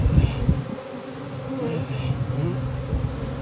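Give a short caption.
A honey bee swarm buzzing as a steady hum, with single bees' pitch wavering up and down as they fly close past.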